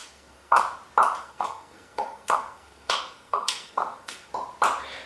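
Fingers snapping in a steady rhythm, about two sharp snaps a second, as a beat to sing along to.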